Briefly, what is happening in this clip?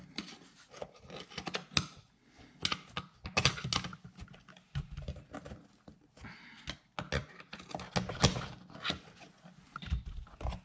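Small hand tools clicking, tapping and scraping against a metal truck door handle assembly in irregular bursts, as a small retainer is worked off the key lock tumbler.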